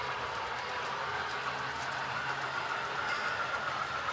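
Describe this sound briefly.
HO scale model trains running past on the layout, their wheels rolling along the track with a steady low hum.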